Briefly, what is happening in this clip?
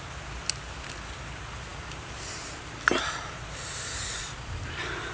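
A man eating roast meat with his hands.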